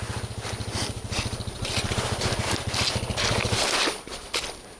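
A 450cc enduro motorcycle's engine running at low revs in an even pulsing beat, with scattered cracks and knocks from brush and ground under the bike; the engine beat drops away a little over three and a half seconds in.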